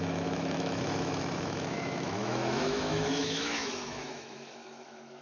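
Two small-tire drag cars launching at full throttle and running down the strip. The loud engine note dips and climbs again about two seconds in, then fades away from about three and a half seconds in as the cars pull off down the track.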